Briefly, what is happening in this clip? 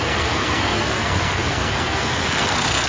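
Diesel locomotive hauling passenger coaches and rumbling as it slowly approaches over the station tracks, mixed with a steady wash of traffic and yard noise.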